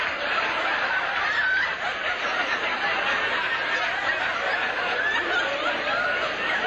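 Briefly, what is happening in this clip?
Studio audience laughing, many voices overlapping in one long, unbroken wave of laughter that swells and eases slightly without stopping.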